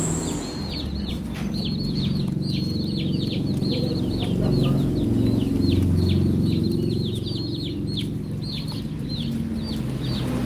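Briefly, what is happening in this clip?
A flock of young chicks peeping nonstop: many short, high cheeps, each sliding downward, over a low rumble.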